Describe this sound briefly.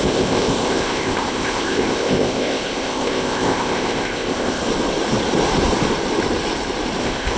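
Small lake waves lapping and washing over flat rock ledges at the water's edge.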